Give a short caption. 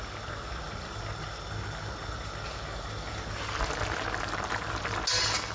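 Green vegetables and sliced mushrooms cooking in a stainless steel pan with a steady low sizzle.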